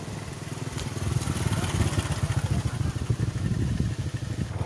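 An engine running, its low, rapid, even pulses growing louder about a second in.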